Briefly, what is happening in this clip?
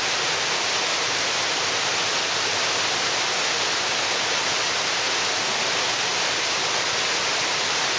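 Waterfall pouring into a plunge pool in a rock canyon: a steady, hissy rush of falling water that does not change.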